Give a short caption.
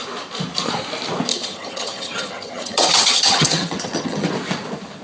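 Two dogs play-wrestling on a couch: continuous scuffling and rustling of paws and bodies on the cushions, with dog vocal sounds.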